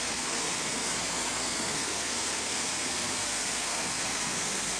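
Waterfall running: a steady rush of falling water that holds even throughout, with no distinct knocks or footsteps standing out.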